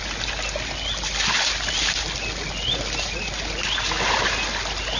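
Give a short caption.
Young African bull elephant splashing mud and water in a shallow waterhole while mud bathing.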